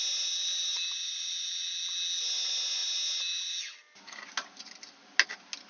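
Milling machine running with a steady high-pitched whine while drilling holes in a mild steel tool holder under flood coolant; the whine falls in pitch and stops about four seconds in. A few faint sharp metallic clicks follow as a tap is turned by hand in a tap wrench to thread the holes.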